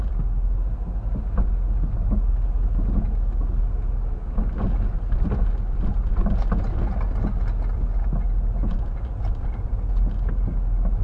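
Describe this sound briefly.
Car driving slowly, heard from inside the cabin: a steady low engine and road rumble with irregular crackling and patter from the tyres on wet, slushy pavement.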